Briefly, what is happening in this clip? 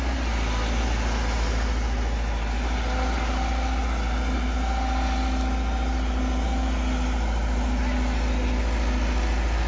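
Sumitomo SH long-reach excavator's diesel engine running steadily as the boom and bucket work, a low drone with a humming tone that drops in and out.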